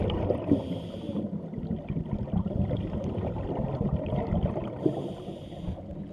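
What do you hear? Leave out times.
Scuba regulator breathing heard underwater.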